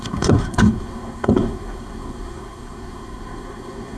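Three short knocks and clicks of handling, about half a second, just under a second and one and a half seconds in, as the homemade CRT tester and camera are moved.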